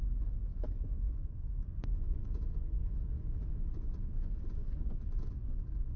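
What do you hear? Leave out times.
Inside a Toyota 4Runner driving slowly on a gravel road: steady low road and engine rumble.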